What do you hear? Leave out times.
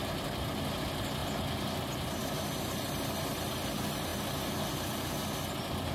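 Heavy truck engine running steadily, powering the hydraulic arms of a Hammar side-loader as they lower a shipping container onto its pads.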